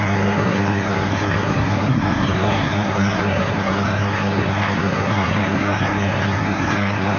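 Airbus A330 airliner and its pushback tug on the ramp during pushback: a steady, unchanging roar with a constant low hum beneath it.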